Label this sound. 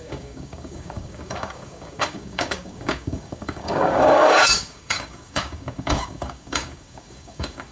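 TV mount bracket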